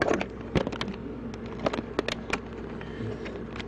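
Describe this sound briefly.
A steady low hum runs throughout.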